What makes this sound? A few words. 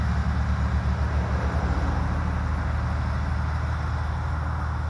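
tractor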